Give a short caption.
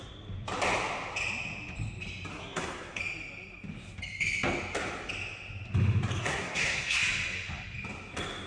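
Squash rally: the ball cracking off rackets and walls, with sneakers squeaking on the wooden court floor and heavier thuds now and then.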